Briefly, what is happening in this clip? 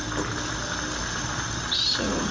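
Chicken pieces simmering in coconut milk in an open pan, a steady bubbling hiss, while a wooden spatula is stirred through them.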